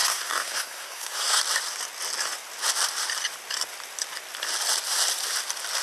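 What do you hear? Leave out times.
Dry leaves and soil crunching and scraping in irregular bursts as a small hole is dug out by hand in dry leaf litter.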